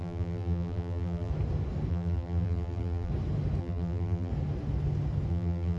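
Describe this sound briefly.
A car engine running at idle: a steady low rumble.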